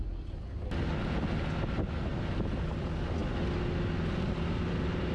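Wind buffeting the microphone over the low rumble of an off-road jeep on the move. Before that, about half a second in, a sudden switch from a plainer engine drone to the louder wind noise.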